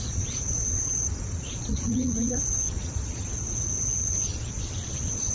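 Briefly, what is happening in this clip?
Night crickets chirring steadily.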